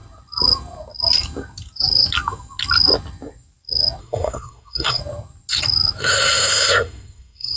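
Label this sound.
shrimp shell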